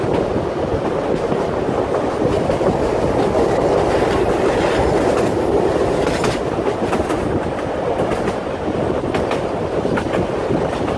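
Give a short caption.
Narrow-gauge diesel locomotive running by, pulling its carriages.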